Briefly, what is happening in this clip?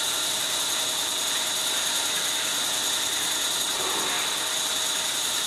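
Paper rope making machine (model HZT-A) running steadily, its twisting heads and drive turning with a constant mechanical whir and several steady high tones. A few faint clicks come through now and then.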